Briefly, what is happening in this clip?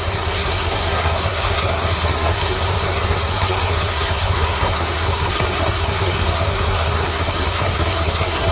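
L5P Duramax 6.6 L V8 turbodiesel idling steadily while the cylinder 4 injector connector, loose and fretted, is wiggled to try to bring out an intermittent misfire.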